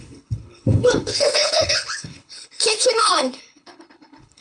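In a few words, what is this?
child voice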